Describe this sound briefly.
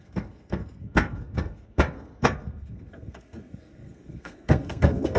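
Tile-profile steel roofing sheets clattering and knocking as they are pressed and flexed by hand. The knocks come fast and irregular.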